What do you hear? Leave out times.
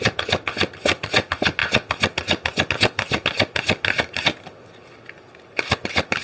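A tarot deck being hand-shuffled overhand.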